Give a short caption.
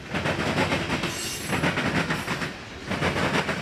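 Freight train's tank cars and covered hopper cars rolling past, their steel wheels clacking over the rail joints.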